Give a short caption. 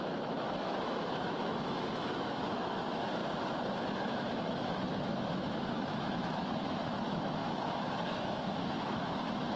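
RS-25 liquid-hydrogen/liquid-oxygen rocket engine firing at steady thrust on a static test stand: a continuous rushing noise that holds one level without a break.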